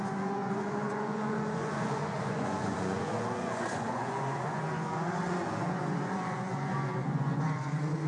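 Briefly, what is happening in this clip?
Several banger-racing cars' engines revving together, their pitches rising and falling over one another as the cars race round an oval, with tyres squealing at times.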